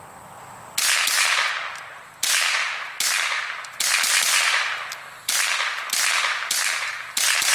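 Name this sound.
gunshot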